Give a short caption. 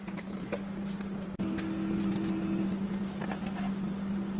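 Metal car-body panels being handled and fitted, with scattered clanks, clicks and scrapes over a steady low hum.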